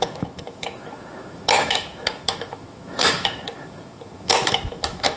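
Sharp metal clicks and ticks as a steel tool works against the tabs of the lock washer on an outboard's prop shaft nut, bending a tab down. The three loudest clicks come about a second and a half apart, with lighter ticks between.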